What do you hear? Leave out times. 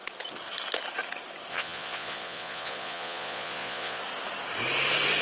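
Longboard wheels rolling fast on asphalt with wind rushing past.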